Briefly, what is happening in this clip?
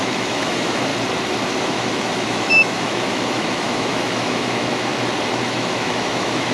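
General Electric rooftop RV air conditioner running with its shroud off, compressor and condenser fan on high after start-up: a steady fan-and-compressor noise with a low hum. A few short high beeps sound now and then over it.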